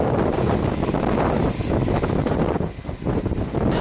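Loud, gusty wind buffeting a handheld camera's microphone on the open deck of a ferry at sea.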